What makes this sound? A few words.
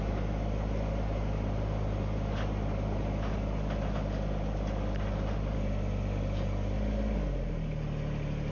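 vehicle engine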